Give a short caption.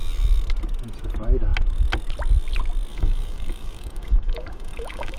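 Hooked trout splashing at the lake surface while being played on a line.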